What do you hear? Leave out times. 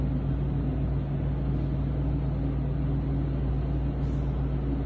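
A steady low machine hum with a constant pitch, over a rumbling background noise.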